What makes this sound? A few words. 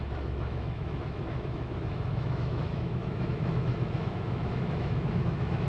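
freight train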